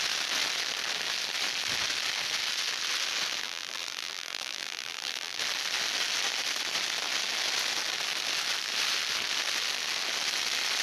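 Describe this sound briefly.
Heavy rain pouring down on open ploughed farmland, a dense steady hiss.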